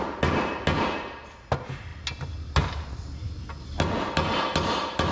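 A red soft-face mallet tapping a metal seal driver to drive the starter shaft seal into its bore in the motorcycle case. The taps are sharp: three quick ones at the start, two single ones in the middle, then four quick ones near the end.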